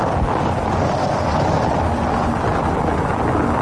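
A car rolling slowly over a gravel driveway, its tyres crunching steadily on the loose stones.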